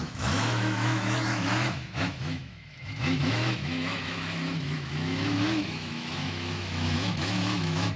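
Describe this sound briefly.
Monster truck engine revving hard, repeatedly rising and falling in pitch as the truck launches off a jump and drives around the dirt arena.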